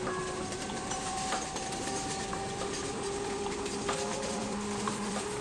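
A train running on the rails: a steady rumble with several thin tones that shift in pitch and scattered faint ticks. The sound drops out briefly near the end.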